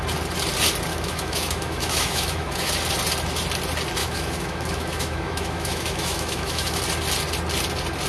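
A steady low mechanical hum, with faint crinkling of a plastic wrapper now and then.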